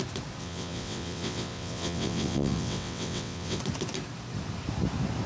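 Small sponge dauber on a stick dabbing and twisting in paint on a plate palette, making a quick, irregular run of light taps and clicks, several a second, that stops about three and a half seconds in. A soft knock sounds near the end.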